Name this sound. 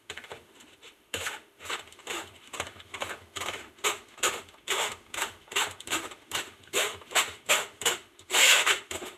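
spoon and sieve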